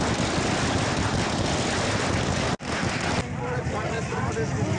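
A loud, dense crackling that lasts about four seconds, with a split-second break shortly before it stops. It then gives way to a street crowd talking.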